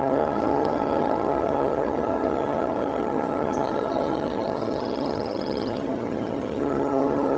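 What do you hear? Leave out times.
A long, steady horn chord of several tones sounds over a low hum.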